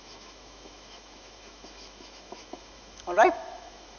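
Felt-tip marker writing on paper, faint scratching strokes with a couple of light taps, followed near the end by a man's brief 'All right.'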